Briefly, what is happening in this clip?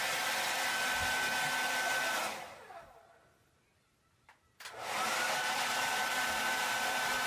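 Hair dryer running with a steady whine over the rush of air.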